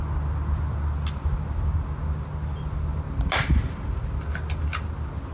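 BB pistol shot: one sharp snap about three and a half seconds in, followed by a couple of faint clicks.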